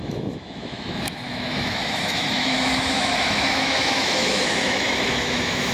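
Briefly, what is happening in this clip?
City bus passing close by.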